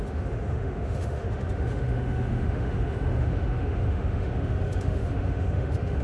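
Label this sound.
car interior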